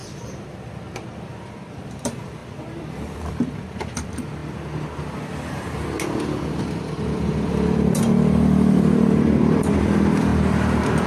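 A motor vehicle's engine rumbles steadily, building up a little past the middle and staying loud to the end. Over it come scattered small clicks as wires and plastic clips on the fan's circuit board are handled.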